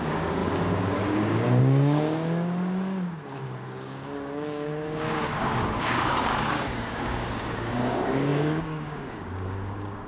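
Cars pulling away under hard acceleration, among them a Volkswagen Scirocco, their engine notes rising in pitch in several separate pulls. About five seconds in there is a loud, rough stretch of exhaust noise, and a lower steady engine note follows near the end.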